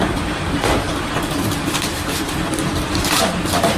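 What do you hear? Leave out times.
A knife cutting and scraping through the rubber insulation of scrap copper cable.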